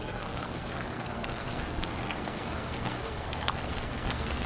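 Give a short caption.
Wind rumbling and buffeting on the camera microphone outdoors, a steady noisy rush with a low rumble.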